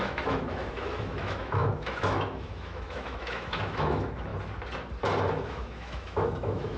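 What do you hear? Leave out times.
A wooden doghouse frame knocking and scraping against a doorway as it is tilted and worked through, with several irregular knocks.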